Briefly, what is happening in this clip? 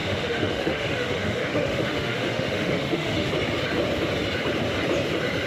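Freight train of double-deck car-carrier wagons passing close by, its wheels running steadily on the rails.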